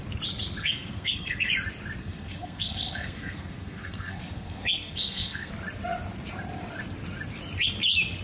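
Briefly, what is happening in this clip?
Red-whiskered bulbuls calling.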